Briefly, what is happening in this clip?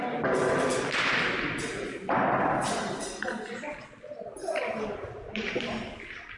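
Steel pétanque boules landing on the sanded ground.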